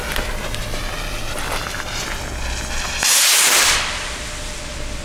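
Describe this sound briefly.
Zink bouquet rocket launching with a hiss that fades as it climbs.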